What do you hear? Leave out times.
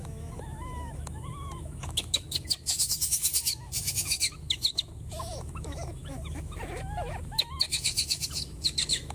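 Baby macaque making many short, high, rising-and-falling coo calls, one after another.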